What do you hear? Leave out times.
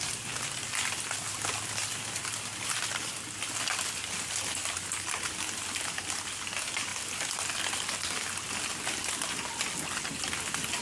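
Steady rain falling.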